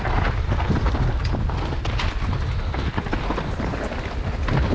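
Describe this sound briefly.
Mountain bike riding down a rough trail: wind buffeting the camera microphone in a constant low rumble, with irregular rattling and tyre noise over it.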